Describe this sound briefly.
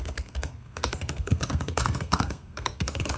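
Fast continuous typing on a stock TG3 police-car keyboard, its pre-retool Cherry MX Black switches topped with heavy, tactile silicone domes under uniform R1 keycaps. The key clicks run densely, with a few short pauses now and then.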